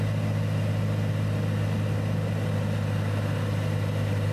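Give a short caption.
Cessna 206's piston engine and propeller droning steadily inside the cabin on the landing approach, with no change in power.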